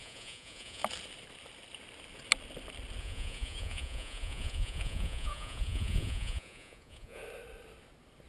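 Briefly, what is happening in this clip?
Mountain bike riding down a dry, rocky dirt trail, heard from a camera on the bike or rider. Wind rumbles on the microphone over tyre noise.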